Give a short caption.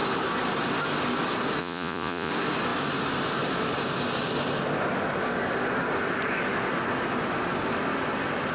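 Komatsu FD70 diesel forklift running as it drives, under a steady loud din of factory machinery.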